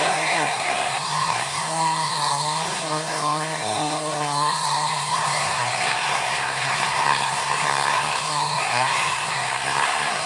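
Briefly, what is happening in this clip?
Two-stroke chainsaw cutting into a thick felled tree trunk.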